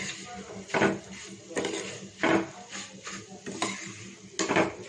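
Steel ladle stirring vermicelli as it roasts in ghee in a steel kadai: repeated scrapes and clinks of metal on metal, roughly one every 0.7 seconds, some with a short ring.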